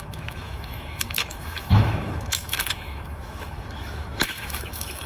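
Flintknapping: hard strikes on a flint core to knock off flakes for a long flat blade. A dull thud about one and a half seconds in and a sharp crack about four seconds in, the loudest, with a few lighter clicks between.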